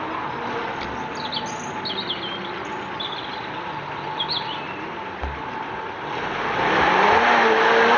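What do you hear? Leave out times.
A small off-road 4x4's engine revving up and easing off as it works through deep mud.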